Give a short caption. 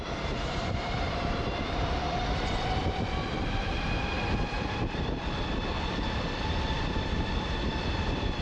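Electric go-kart motor whining under a steady rumble of tyres and wind, the whine's pitch falling and rising as the kart slows and speeds up through the laps.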